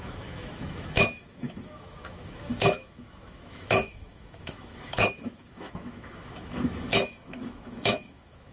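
Six sharp hammer blows on a pointed steel tool set against the tines of a forged iron fork on the anvil, spaced irregularly one to two seconds apart, each with a short metallic ring.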